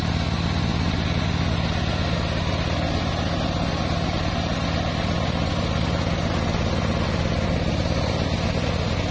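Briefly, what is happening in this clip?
The engine of a homemade bandsaw sawmill running steadily at a constant speed, an even hum with no cutting heard.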